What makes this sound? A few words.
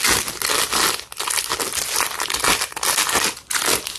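slime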